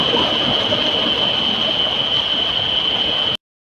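Steady background ambience with a continuous high-pitched tone, cutting off abruptly about three and a half seconds in.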